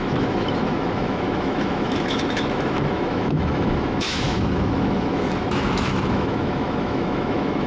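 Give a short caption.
Rear-loader garbage truck's diesel engine running, with carts knocking against the steel hopper a few times.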